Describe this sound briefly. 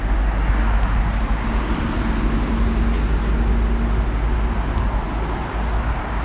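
City street traffic: a steady wash of engine and tyre noise with a heavy low rumble and a faint steady engine hum.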